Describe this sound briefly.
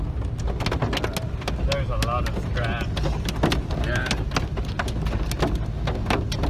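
Hail and heavy rain drumming on a car's roof, hood and windshield from inside the cabin: a dense, continuous patter of sharp ticks over a low steady rumble.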